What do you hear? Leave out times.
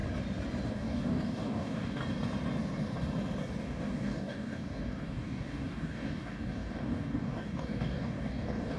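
Freight train cars rolling past close by: a loud, steady noise of steel wheels running on the rails.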